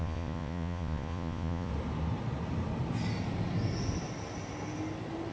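Road and engine rumble heard inside a moving car's cabin, swelling as the car passes under an overpass. A brief high-pitched squeal joins it about three seconds in as the car slows into traffic.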